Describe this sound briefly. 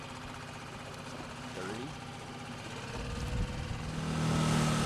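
Small outboard motor on a dinghy running on the water.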